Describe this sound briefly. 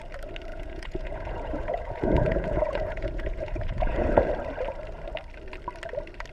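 Underwater ambience picked up by a camera held under the sea: water gurgling and sloshing, with many scattered sharp clicks and crackles.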